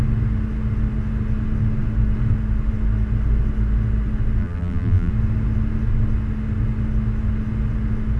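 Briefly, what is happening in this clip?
4x4 vehicle driving uphill on a rough, rutted dirt track: the engine runs steadily under load with a steady hum over a low rumble.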